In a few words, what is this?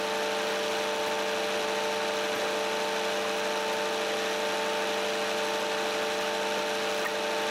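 crane hydraulics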